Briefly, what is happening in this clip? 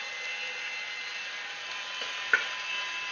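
Sliced onions sizzling in hot oil in a wok, with a few sharp knocks of a spatula against the pan.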